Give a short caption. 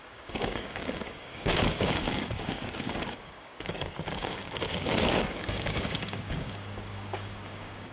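Mountain bike rolling past on a dirt trail, its tyres crunching over dirt and roots.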